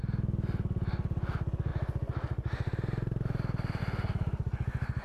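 Motorcycle engine running steadily at low revs as the loaded bike rolls slowly over a rough dirt track, with an even, rapid firing pulse. A short rush of noise comes near the end.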